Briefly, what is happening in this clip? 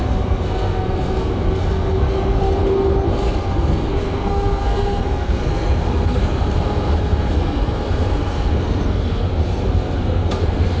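Munich P 3.16 tram heard from inside the passenger saloon, under way.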